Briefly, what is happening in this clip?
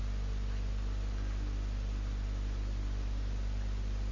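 A steady low electrical hum with a constant hiss, unchanging throughout, with a few faint ticks.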